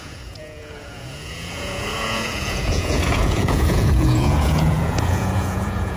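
Toyota Tacoma pickup's engine revving hard as it ploughs through deep snow past, tyres churning snow; the engine note rises and falls, growing loud as it comes close and fading as it pulls away. A single sharp crack sounds near the loudest point, about three and a half seconds in.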